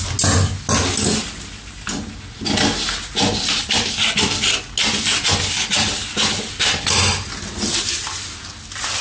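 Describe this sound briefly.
Stiff paper pattern pieces rustling and crackling as they are handled, lifted and shifted on a table, with many irregular sharp clicks and taps.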